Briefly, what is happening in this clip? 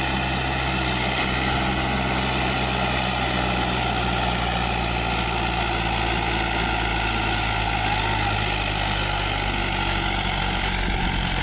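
Swaraj 843 XM tractor's three-cylinder diesel engine running steadily under load, hauling a sand-laden trolley through soft sand.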